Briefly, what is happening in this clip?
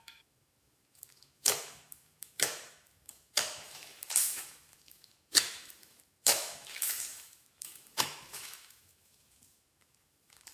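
Glossy slime studded with foam beads being squeezed and folded by hand.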